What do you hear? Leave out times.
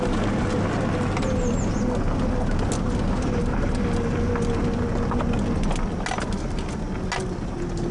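2002 GMC Sonoma ZR2's 4.3-litre V6 running under steady load as the truck drives a dirt trail, heard from inside the cab. A few sharp knocks come through over the bumps.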